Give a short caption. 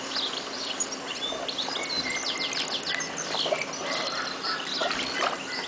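Swimming-pool water splashing and trickling as someone moves slowly through it.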